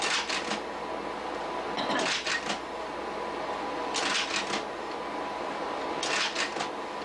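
Slide projector changing slides: a short clatter of several clicks from the slide-change mechanism, repeated four times about two seconds apart.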